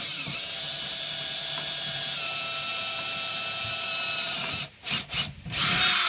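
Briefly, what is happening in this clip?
Cordless drill boring through a sheet-metal vehicle floor.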